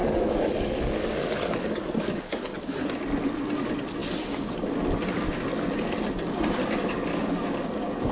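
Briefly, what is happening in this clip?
Sondors MadMods electric bike's hub motor whining while riding.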